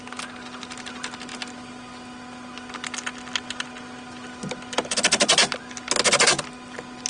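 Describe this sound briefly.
Hands working wiring and plastic trim: scattered clicks and taps.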